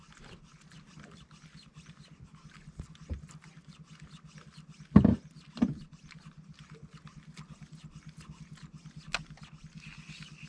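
A boat's engine running steadily at idle, a low even hum, with two loud thumps about half a second apart halfway through.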